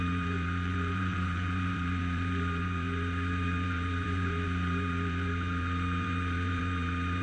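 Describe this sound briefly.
Light aircraft's piston engine and propeller droning steadily in flight, with a slight waver in one of its tones.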